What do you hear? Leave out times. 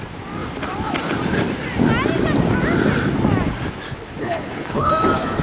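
Skis and snowboards rushing over snow, with wind buffeting the microphone, while people whoop and call out as they start down the slope.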